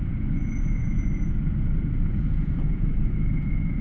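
Luidor-225019 minibus (GAZelle Next) idling while standing still, heard from inside the passenger cabin: a steady low rumble with a faint steady high whine.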